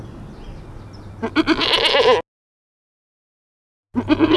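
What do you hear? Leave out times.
Domestic goat bleating.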